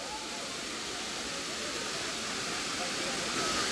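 Steady rush of a waterfall pouring into a pool, with the faint chatter of bathers' voices mixed in, growing a little louder near the end.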